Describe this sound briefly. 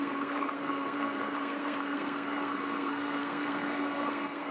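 Countertop blender running steadily, whizzing a smoothie of frozen pineapple, ice, almond milk and coconut water.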